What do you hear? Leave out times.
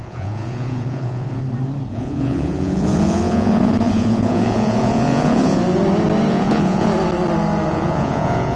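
Several autocross cars racing on a dirt track, their engines revving up and dropping back through gear changes, with several engine notes overlapping.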